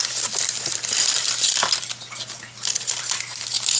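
Handling noise from a hand rubbing and brushing against the camera close to its microphone: a run of irregular crackles and rubbing clicks, quieter for a moment in the middle, then picking up again, over a steady low hum.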